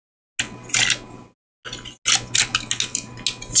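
Small round number tokens clicking and tapping against one another and the tabletop as a handful is gathered off a journal cover and set down. There are a few clicks about a second in, then a quick run of sharp clicks in the second half.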